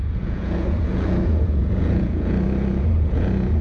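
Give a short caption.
Can-Am Outlander ATV's V-twin engine running hard as it is ridden, the revs rising and falling with the throttle.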